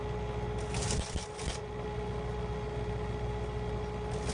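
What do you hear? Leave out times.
Teletype Model 28 ASR teleprinter running.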